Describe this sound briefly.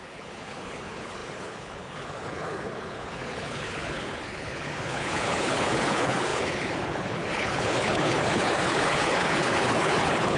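Ocean surf: waves breaking and washing in as an even rushing.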